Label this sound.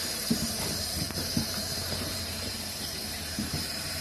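water tap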